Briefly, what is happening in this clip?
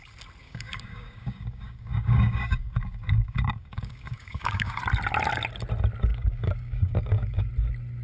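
Pond water sounds heard through a handheld underwater camera.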